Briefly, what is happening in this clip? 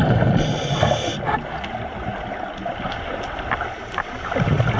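Scuba diver breathing through a regulator underwater.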